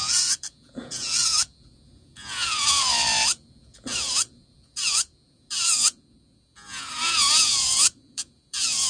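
Electric nail file (e-file) grinding down a glitter-covered acrylic nail: a high whine that comes in about nine short bursts with near silence between, its pitch sagging during the longer bursts.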